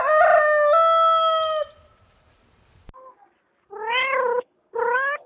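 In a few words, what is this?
rooster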